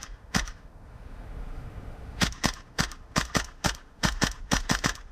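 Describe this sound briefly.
VFC MP7 gas blowback airsoft gun, gas-fed through a Dominator D.G.I hose, firing single shots with the bolt cycling at uneven intervals.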